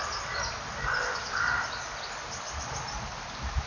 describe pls
Soundscapes > Nature
Redwood Ravens in Canyon with Echos, Wing Flaps, and Rushing water
Ravens and other birds in the Redwoods forest of Humboldt California, recorded with a Tascam field recorder, lightly processed in Reaper using Fab Filter, Izotope RX
serene, redwoods, raven, canyon, natural, birdsong, birds, ambience, calming, ravens, water, field-recording, animals, animal, landscape, beautiful, trees, calm, echo, nature, spring, stream, ambiance, ambient, forest, tree